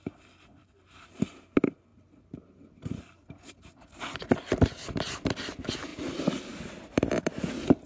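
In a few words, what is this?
cat handling noise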